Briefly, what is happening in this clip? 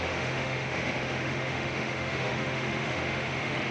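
John Deere 5075 4WD tractor's diesel engine running steadily under way, with a strong low hum.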